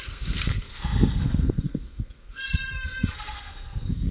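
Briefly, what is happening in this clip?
Two high-pitched animal calls, each a steady pitched cry rich in overtones.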